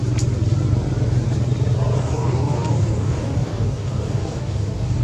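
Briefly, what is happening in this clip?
A motor engine running steadily with a low hum, with a couple of faint ticks over it.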